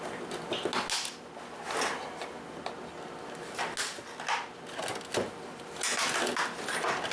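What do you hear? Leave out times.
Side cutters snipping thin PC power-supply output wires.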